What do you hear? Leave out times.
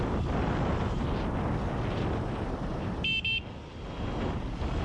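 Wind buffeting the microphone and tyres rolling over a loose gravel trail as an electric dirt bike rides along.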